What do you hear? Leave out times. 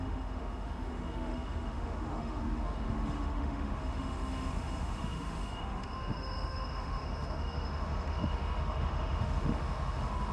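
Freightliner Class 70 diesel locomotive hauling a container train slowly past, its engine running steadily with the wagons rolling on the rails.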